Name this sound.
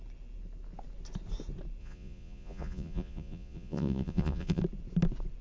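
keyboard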